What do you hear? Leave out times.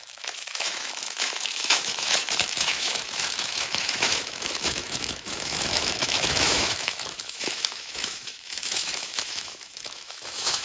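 Clear plastic crinkling: small sealed bags of diamond-painting drills being handled and pulled out of their outer plastic bag.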